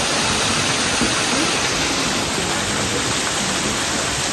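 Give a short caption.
Steady rushing of a mountain stream, an even hiss with no breaks.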